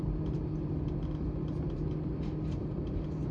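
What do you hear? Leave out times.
Steady cabin noise of an Airbus A321 taxiing, heard from a passenger seat.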